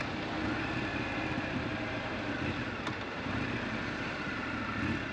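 Scrambler motorcycle running under way through city traffic, heard from on board: a steady engine rumble under a loud, even rush of road and air noise.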